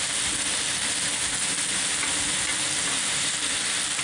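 Thin slices of roast beef sizzling steadily as they sear on a hot griddle plate, with a few faint clicks of metal tongs turning them.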